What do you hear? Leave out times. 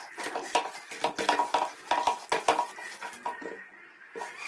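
Hands mixing a raw chicken mince mixture in a stainless steel bowl: faint, irregular taps and scrapes of fingers against the steel, each ringing briefly.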